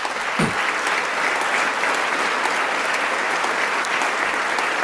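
An audience applauding, a steady round of clapping.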